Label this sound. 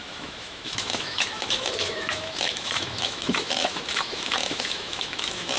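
rooster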